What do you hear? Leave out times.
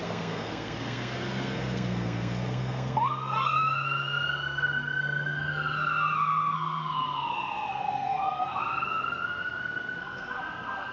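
Falck ambulance pulling away with its engine running.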